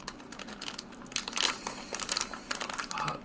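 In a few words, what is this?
foil packet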